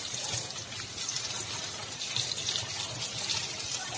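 Hot oil sizzling and crackling steadily as small balls of sweet batter deep-fry in a steel pot.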